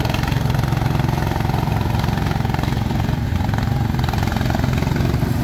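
Garden tractor engine running steadily under load as the tractor churns through a mud hole.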